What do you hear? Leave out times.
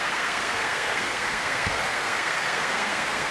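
Audience applauding steadily in a large hall, an even wash of clapping that holds at one level throughout.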